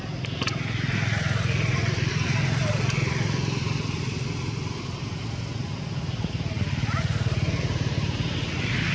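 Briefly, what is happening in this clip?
Motor vehicles passing by.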